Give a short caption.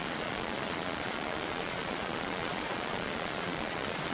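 Stream water pouring steadily over a low concrete weir, an even rushing sound with no breaks.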